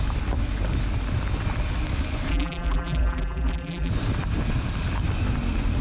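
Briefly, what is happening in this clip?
Car tyres rolling over a gravel road, picked up by a camera mounted low on the car's side by the front wheel: a steady crackling rumble, with wind buffeting the microphone.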